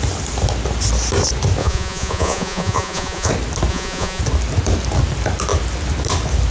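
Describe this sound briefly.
Two puppies gnawing a yellow chew bone: irregular clicks and scrapes of teeth on the bone throughout.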